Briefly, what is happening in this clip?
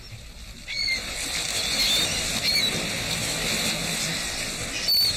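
Water surging and splashing as a group of bottlenose dolphins rushes onto a mudbank, driving a shoal of fish up out of the water in strand feeding. Gulls call sharply overhead.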